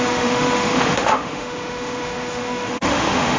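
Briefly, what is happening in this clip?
A large 3D-printed plastic part being picked up and handled on a workbench.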